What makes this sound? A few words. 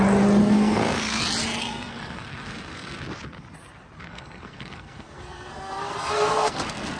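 car engine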